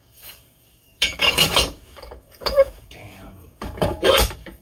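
A steel angle-iron bracket clanking against a cast-iron bench vise as it is set in and clamped: several sharp metal-on-metal knocks with short pauses between.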